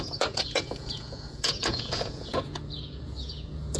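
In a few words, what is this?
socket wrench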